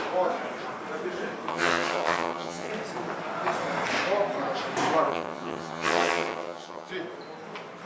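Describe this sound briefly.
Gloved punches smacking into focus mitts, landing in quick combinations of two or three sharp hits with short pauses between, over voices in a large hall.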